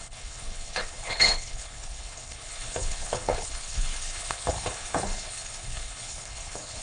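Onions sautéing in oil in a skillet with turmeric just added, sizzling steadily while a utensil stirs and scrapes them, with scattered knocks against the pan. A short metallic clink rings about a second in.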